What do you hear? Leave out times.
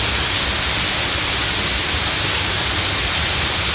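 Waterfall pouring into a pond: a steady, unbroken rush of falling water.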